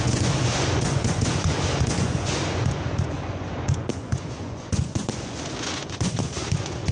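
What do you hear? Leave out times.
Fireworks finale barrage.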